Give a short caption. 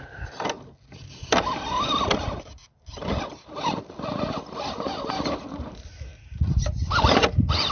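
Electric RC rock crawler's motor and gearbox whining, the pitch rising and falling with the throttle, with knocks of the chassis on rock as it is winched up by a recovery rope.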